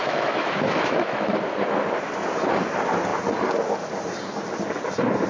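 Thunder crashing and rolling in a thunderstorm, loudest at first and slowly fading, with another swell of rumbling about five seconds in.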